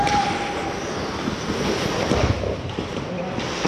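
Ice hockey play on a rink: a steady wash of skates scraping the ice, with sharp clacks of sticks and puck, one about half a second in and more around two and a half seconds in.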